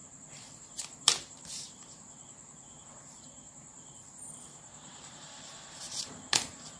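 A pink plastic ruler being shifted and set down on paper and a ballpoint pen marking it, heard as a few light clicks about a second in and again near the end, over a faint steady high whine.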